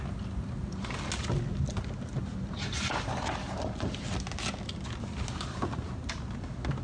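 Pages of a hardcover picture book being turned and handled: faint paper rustling with scattered light clicks, the sharpest about three seconds in.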